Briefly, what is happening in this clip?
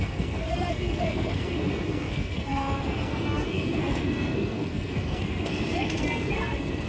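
Passenger train hauled by a WAG-9 electric locomotive passing at close range.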